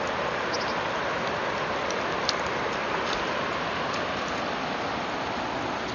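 River water flowing steadily over a cobble bed, an even rushing noise with a few faint ticks.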